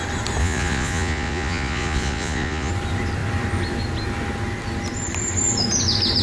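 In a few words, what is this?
bird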